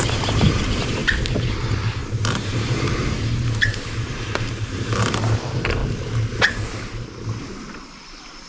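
Baitcasting reel being cranked to bring in a hooked fish on a light rod, a faint whirring with a few sharp clicks. The loudest click comes about two-thirds through. A low steady hum stops shortly before the end.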